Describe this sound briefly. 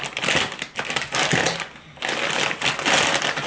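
Foil snack-mix bag crinkling and crackling as it is gripped and pulled open by hand.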